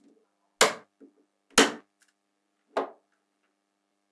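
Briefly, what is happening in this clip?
Small magnetic balls snapping together with sharp, irregularly spaced clicks as rows of balls are joined and set down.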